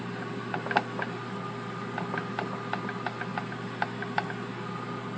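Small irregular clicks and crackles as fingers press and handle crispy almond-flour-breaded catfish fillets on a plate, over a steady low background hum.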